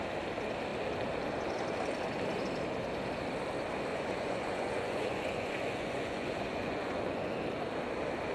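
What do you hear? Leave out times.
Steady rushing of wind and passing road traffic, picked up by a helmet camera's microphone on a moving bicycle.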